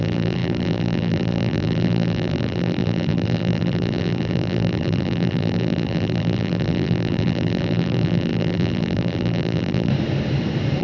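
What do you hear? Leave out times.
Steady cabin noise of a jet airliner in flight, heard from a window seat: the drone of the turbofan engines and rushing air, heaviest in the low end, with a faint high whine over it.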